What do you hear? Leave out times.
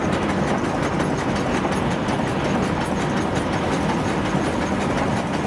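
Atlas horizontal stationary steam engine running at a steady speed, a continuous dense mechanical clatter from its moving parts with a steady low hum underneath.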